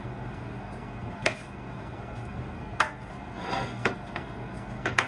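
Metal ladle stirring a thick cream sauce in a stainless-steel saucepan: a handful of sharp clinks against the pan about a second apart, with a short scrape in between.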